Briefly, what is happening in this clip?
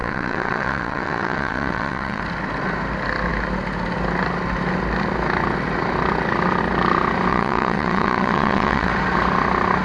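Small single-cylinder minibike engine running at speed.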